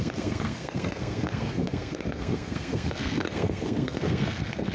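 Wind buffeting the phone's microphone in an uneven rumble, with scattered small pops and crackles from fireworks going off.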